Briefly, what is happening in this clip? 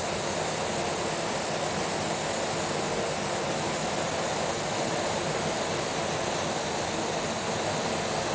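Steady, even rushing noise with no breaks or rhythm, like moving air or a running machine.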